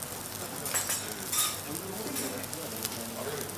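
Food sizzling on a steel teppanyaki griddle, a steady frying hiss, with two brief louder bursts about a second and one and a half seconds in.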